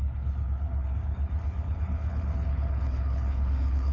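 Diesel locomotive rolling slowly across a steel truss bridge overhead, its engine a deep, steady rumble with faint steady tones above it.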